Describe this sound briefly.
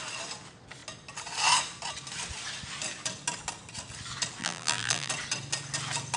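Trowels scraping skim coat onto a concrete wall in repeated, irregular rasping strokes.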